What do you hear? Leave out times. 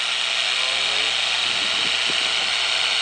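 Harbor Freight electric polisher with a foam pad running steadily, its motor whirring as the pad works polish across car paint.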